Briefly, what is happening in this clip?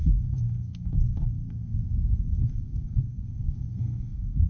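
Steady low wind rumble buffeting the microphone on an open boat deck, with a few light knocks and taps scattered through it.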